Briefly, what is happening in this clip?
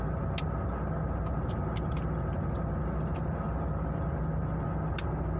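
Steady engine and tyre noise inside a car's cabin as it cruises along a motorway, with a few short clicks scattered through.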